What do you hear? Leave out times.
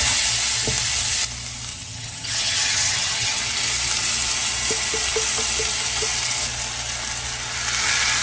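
Diced onion, garlic and bell pepper sizzling in olive oil in a frying pan, stirred with a wooden spoon that clicks against the pan now and then.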